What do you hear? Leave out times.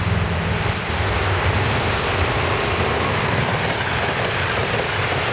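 Amtrak electric passenger train, an electric locomotive with stainless Amfleet coaches, passing at speed.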